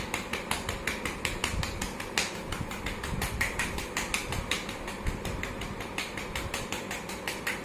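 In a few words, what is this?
chest percussion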